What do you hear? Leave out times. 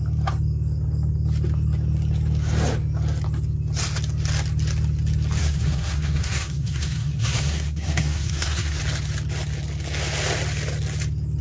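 Irregular crinkling and rustling of sneaker packaging being handled during an unboxing, over a steady low hum.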